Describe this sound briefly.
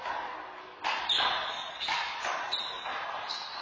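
Handball rally.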